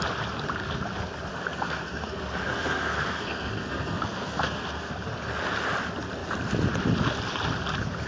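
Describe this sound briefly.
Sea water lapping and splashing against the hull of a small motorboat, with wind buffeting the microphone; a few louder splashes come and go.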